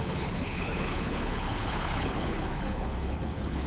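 State Railway of Thailand diesel railcar train passing at close range, a steady loud rumble of its engines and wheels on the rails. The low rumble swells about three seconds in as the cars draw level.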